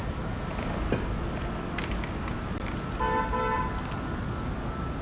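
Steady city street traffic, with a vehicle horn beeping twice in quick succession about three seconds in.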